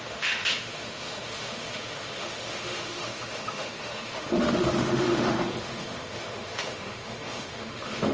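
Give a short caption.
Water splashing and sloshing in a stainless steel grooming tub as shampoo lather is worked up in a plastic basket.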